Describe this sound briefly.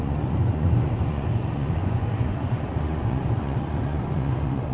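Steady road noise inside a car cruising at highway speed: a low, even rumble of tyres on the pavement and the engine, unbroken throughout.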